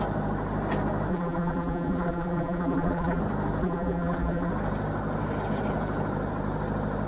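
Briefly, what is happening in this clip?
Tractor engine running steadily while it drives the hydraulics of a rear-mounted LW-6 backhoe that is digging and lifting soil, with a few faint clicks.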